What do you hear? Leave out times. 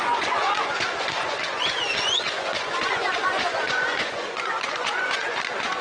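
Fireworks display.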